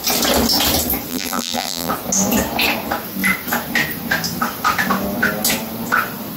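Water dripping drop by drop into water in a kitchen sink's washing-up bowl, each drop a short plink, irregular, about two or three a second, faint.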